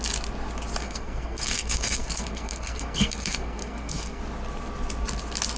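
Scissors snipping open foil-wrapped Topps Star Wars trading card packs, with the wrappers crinkling as they are handled: a run of irregular crinkles and clicks.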